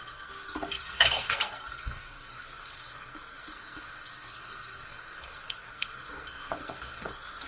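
Kitchen tap running steadily into the sink as eggplants are rinsed under it, with a sharp knock about one and a half seconds in and a few light clicks of handling later.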